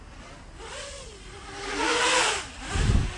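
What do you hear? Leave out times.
Diatone GT-M515 racing quadcopter's motors and three-blade propellers buzzing, the pitch rising and falling with throttle.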